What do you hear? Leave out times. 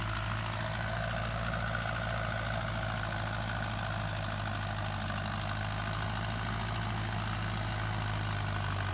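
Farmtrac 6055 tractor's diesel engine running steadily while it drives a rotavator through the soil.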